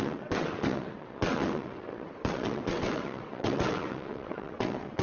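Triplex TXB586 100-shot fireworks cake firing rapidly: loud bangs of shots launching and bursting, about three a second, with a dense crackle filling the gaps between them.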